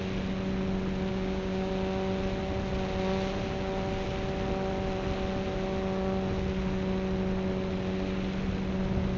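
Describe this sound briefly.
RC model plane's motor and propeller running at a steady pitch, heard on board over rushing air noise.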